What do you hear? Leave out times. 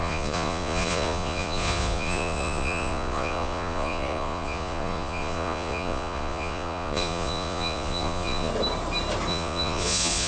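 Inside a city bus under way.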